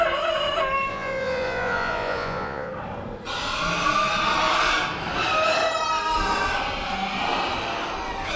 Sao Goncalo, levada towards Camacha - animal barn
passing by a building full of horribly howling farm animals. the building had no windows and was locked so i wasn't able to look inside.